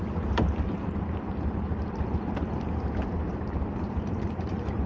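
Lobster pots being handled in a small boat: one sharp knock about half a second in, then a few faint clicks and rattles, over a steady rushing background of wind and water.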